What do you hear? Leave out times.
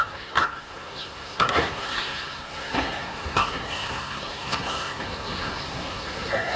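Clay bricks set down one after another on a concrete slab.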